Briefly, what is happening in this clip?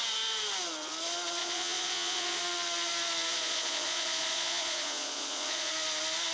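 Honda CBR600RR inline-four engine at high revs under full track riding, its pitch rising and falling in long swells through acceleration and braking.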